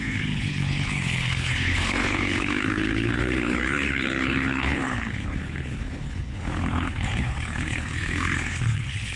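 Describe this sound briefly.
Motocross dirt bike engines revving hard and backing off as riders work round a dirt track. The pitch climbs and drops again and again, and swells louder as a bike comes close.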